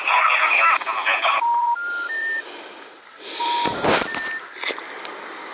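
A phone's small speaker plays a tinny tune that cuts off about a second in. Three short beeps follow, rising in pitch: the special information tone that a telephone network plays before a recorded announcement, such as a number not in service. The beeps start again about a second later, and sharp knocks from handling the phone come around three and a half and four and a half seconds in.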